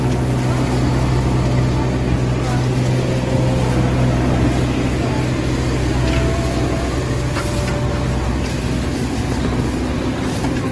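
Steady low hum of an airliner cabin's ventilation and air conditioning while the aircraft is parked for boarding, with a few faint voices of passengers in the aisle.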